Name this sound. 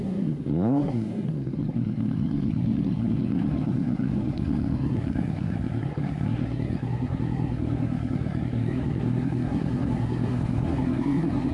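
motorcycle engine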